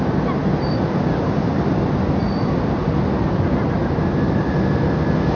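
A ship's engines and machinery running as a steady low rumble, heard from on board, with two faint short high chirps about a second and two and a half seconds in.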